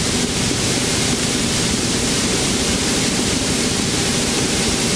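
Steady rushing noise inside a Robinson R44 Raven helicopter cockpit in flight: airflow and main rotor, with a faint low hum underneath.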